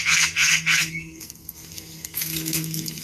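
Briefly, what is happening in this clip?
Magpies chattering.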